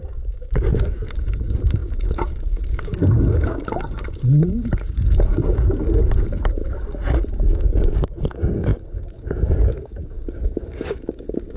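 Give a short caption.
Water sloshing and gurgling steadily, with a few scattered light knocks.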